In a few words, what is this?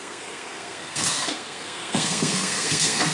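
vacuum cleaner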